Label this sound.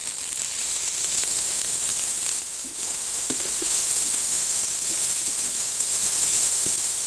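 frying food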